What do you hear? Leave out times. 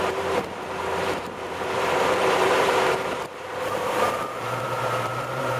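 A 350 cubic-inch V8 MerCruiser boat engine running steadily under way, mixed with the rush of the wake and wind.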